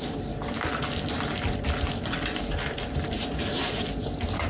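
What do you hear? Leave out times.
Soft rustling and squishing as limp, thawed cabbage leaves are folded by gloved hands around minced-meat filling on a wooden cutting board.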